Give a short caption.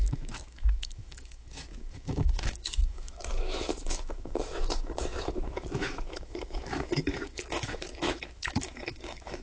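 Close-miked chewing of a mouthful of poutine (fries, gravy and cheese curds), with many short, sharp clicks and crunches.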